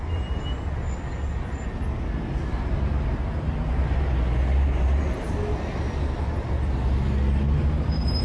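Steady low rumbling traffic noise that fades in from silence at the start.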